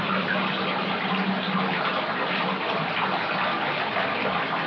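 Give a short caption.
Water running from a tap into a bathtub as it fills, a steady even splashing.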